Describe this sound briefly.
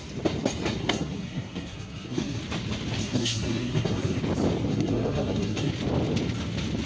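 A passenger train running at speed, heard from on board: a steady rumble of wheels on rails with a clickety-clack.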